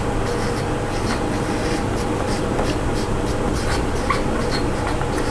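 Marker pen writing on a whiteboard: a run of faint, short scratchy strokes.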